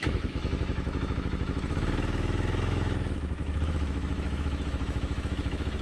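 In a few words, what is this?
motorcycle engine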